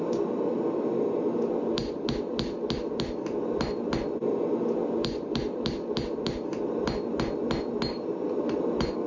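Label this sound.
forging hammer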